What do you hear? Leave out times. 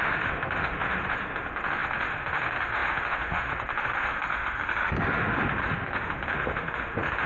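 Fireworks going off: a string of sharp bangs and crackling pops.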